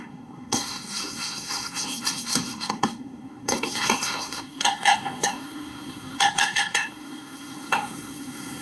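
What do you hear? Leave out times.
A fork clinking against a bowl while eggs are beaten.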